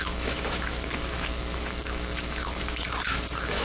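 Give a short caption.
Close-miked crunching and chewing of off-brand Goldfish-style crackers: irregular crisp crunches over a steady low hum.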